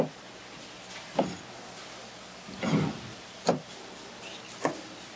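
Kitchen knife knocking on a plastic cutting board while sea squirts are cut open and trimmed: four short, sharp knocks spaced a second or so apart, with one longer, duller sound between the second and third.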